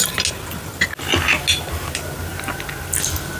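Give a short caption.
A metal fork clinking and scraping against a glass dish heaped with sauced spotted babylon snail shells.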